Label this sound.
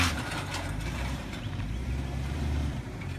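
car engine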